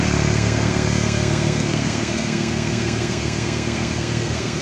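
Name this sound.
engine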